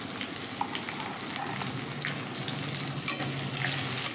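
Chopped capsicum, green chillies and onion sizzling in hot oil in a kadhai, with a metal spatula stirring and scraping against the pan in scattered clicks.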